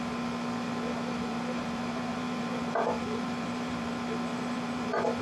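Steady electrical hum on the headset microphone, with two short sharp mouse clicks, one about two and a half seconds in and one about four and a half seconds in.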